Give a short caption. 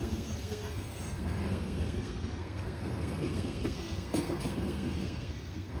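Freight train's covered hopper cars rolling past close by: a steady rumble of steel wheels on rail.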